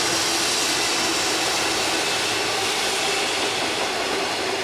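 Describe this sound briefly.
Container freight train hauled by a JR Freight EF210 electric locomotive passing at speed.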